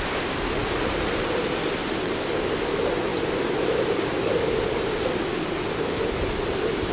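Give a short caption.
Hurricane Dorian's storm: wind and heavy rain in a steady, dense rushing noise with an uneven low rumble underneath.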